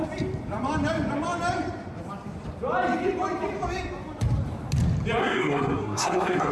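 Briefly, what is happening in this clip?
Players shouting to each other during an indoor five-a-side football game, with thuds of the ball being kicked.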